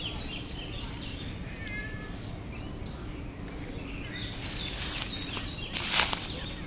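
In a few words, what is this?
animal calls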